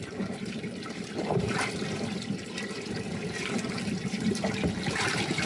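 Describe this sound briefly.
Water pouring from a hose into a plastic drum of fertilizer slurry as it is stirred with a pipe, a steady splashing and sloshing. Occasional sharp knocks through it.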